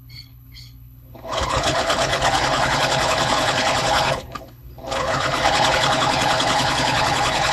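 Electric sewing machine stitching a seam through pieced quilt-block fabric, in two runs of about three seconds each with a short stop between them, starting about one and a half seconds in after a few faint clicks.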